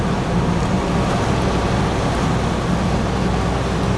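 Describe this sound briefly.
Yacht underway: a steady low engine hum under a constant hiss of rushing water.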